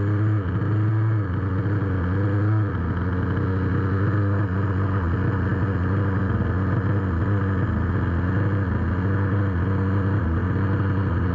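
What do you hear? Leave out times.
Losi nitro buggy's small glow-fuel engine idling continuously.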